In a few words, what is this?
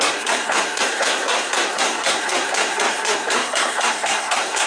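punching press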